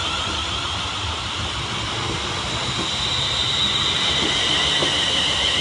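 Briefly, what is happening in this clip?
London Northwestern Railway Class 350 Desiro electric multiple unit pulling away.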